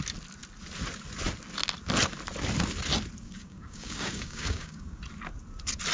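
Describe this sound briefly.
Scattered light rustling with a few sharp clicks and knocks of people moving about and handling things.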